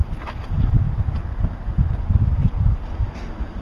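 Wind buffeting the phone's microphone: an uneven low rumble that rises and falls in gusts.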